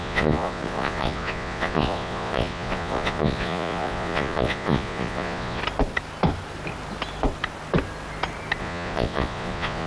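Hammers striking iron wedges driven into sandstone, sharp blows about twice a second at an uneven pace, some with a short ring. The booming ring of the blows is the sign that the stone has come loose from its bed.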